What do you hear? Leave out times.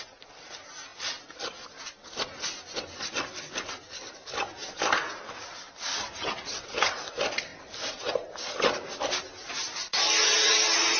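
Irregular knocks and clatter of drain-cleaning gear being handled.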